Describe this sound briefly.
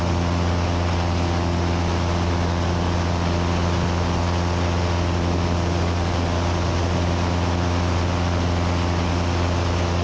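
Cessna 172's piston engine and propeller in steady cruise flight: a loud, even low drone with a hum of steady tones over a hiss of airflow, unchanging throughout.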